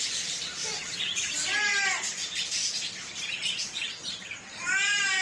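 A cat meowing twice: a short meow about one and a half seconds in, then a longer, louder one near the end. Faint bird chirping runs underneath.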